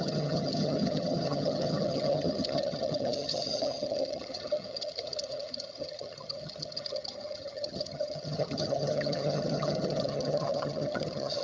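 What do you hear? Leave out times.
Scuba diver breathing through a regulator underwater: a short hiss on each inhale.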